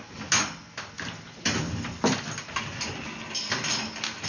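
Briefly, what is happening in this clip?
A door opening and a person coming into the room: scattered knocks and clicks.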